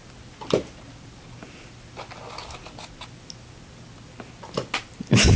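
A bull terrier lunging down to grab food off the carpet: a short loud burst of scuffling near the end, after a single sharp click about half a second in and a few faint clicks.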